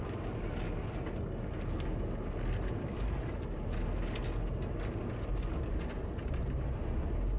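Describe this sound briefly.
2010 Land Rover LR4 crawling slowly over rock, its engine running low and steady, with occasional knocks.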